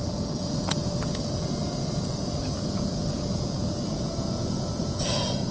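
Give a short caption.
A plastic water bottle handled with a few sharp clicks.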